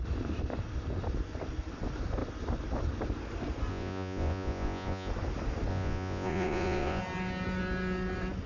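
Wind buffeting the microphone of a moving motorcycle in traffic, with road rumble underneath. About six seconds in, a vehicle horn sounds for about two seconds, with a short break in the middle.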